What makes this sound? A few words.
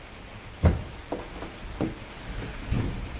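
car seat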